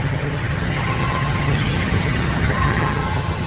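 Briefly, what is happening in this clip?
Steady low rumble of road traffic.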